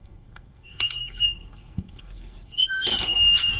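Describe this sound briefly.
Auditech body-worn hearing aid squealing with acoustic feedback from its earphone.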